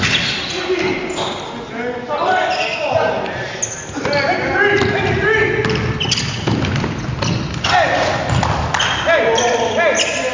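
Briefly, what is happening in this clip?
A basketball bouncing on a hardwood gym floor, with players' voices calling out indistinctly, in a large echoing gym.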